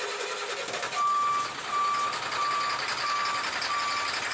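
Sterling dump truck's reverse-gear back-up beeper sounding steadily, starting about a second in at about one and a half beeps a second, over the running Cat C7 diesel engine. The beeper sounds because the transmission is stuck in reverse.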